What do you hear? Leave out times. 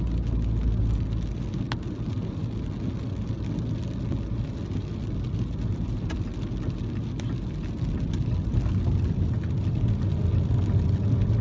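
Car driving at highway speed on a rain-wet road, heard from inside the cabin: a steady low rumble of tyres and engine.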